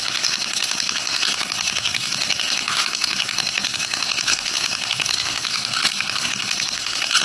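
Film projector running, a fast, even mechanical clatter of about ten clicks a second.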